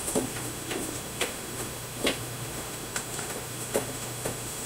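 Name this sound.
cat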